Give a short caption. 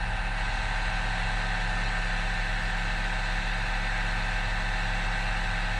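Powered parachute's engine and propeller running steadily in flight, heard close up from the airframe behind the pilot.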